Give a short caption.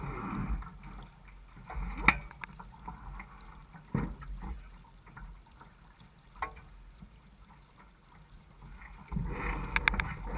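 Water lapping and gurgling against the hull of a Laser 4000 sailing dinghy.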